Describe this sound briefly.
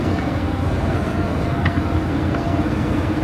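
Steady distant machinery drone, engine-like.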